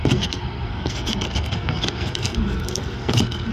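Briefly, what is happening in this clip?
Scissors scraping and cutting through packing tape on a cardboard shipping box, with irregular clicks, rustles and knocks as the box is handled and opened, over a steady low hum.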